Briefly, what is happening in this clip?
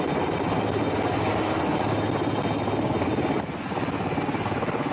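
Military navy helicopter hovering low, its rotor blades beating in a fast, steady chop.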